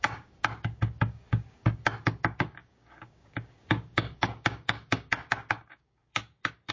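Small plastic-faced mallet rapidly tapping a pressed-in collar into a fishing reel's main gear, about four or five light taps half a second in runs, sparser near the end.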